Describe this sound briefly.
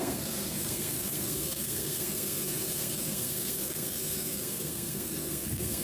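Chopped garlic, shallots and ginger frying in hot oil in a frying pan, with a steady sizzle.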